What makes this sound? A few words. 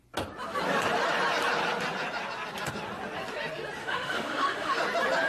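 laughter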